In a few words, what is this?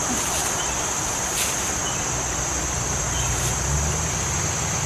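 insects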